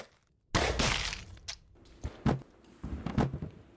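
A sudden loud gunshot about a second in with a long decaying tail, followed by several smaller sharp cracks and knocks.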